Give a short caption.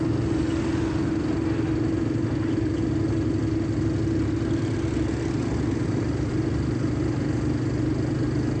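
Engine of a vehicle being ridden in, running steadily at cruising speed with a constant hum, under road and wind noise.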